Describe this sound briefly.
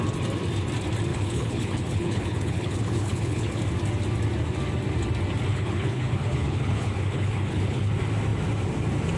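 Fast passenger boat's engines running loud and steady as it pulls away under power, with the rush of its churning wake.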